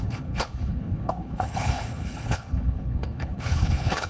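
A ratchet wrench clicking in three short bursts, with sharp metallic clicks in between, as the 10 mm bolts of a GM Ecotec water pump housing cover are run in.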